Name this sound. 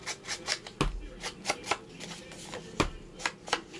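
ink blending tool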